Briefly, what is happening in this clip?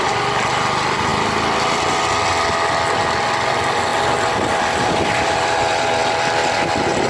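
Small 330 brush-cutter engine fitted to a bicycle, running steadily at high revs as the bike is ridden along, a high engine whine with slight rises and dips.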